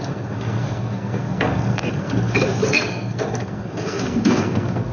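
Metal hand tools clinking and knocking together, a few separate strikes with short metallic rings, as a blacksmith rummages for a tool. A steady low hum runs underneath.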